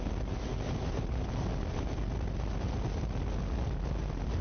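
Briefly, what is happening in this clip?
Vintage Fiat race car's engine running at racing speed, heard from on board, loud and steady, with wind rushing over the microphone.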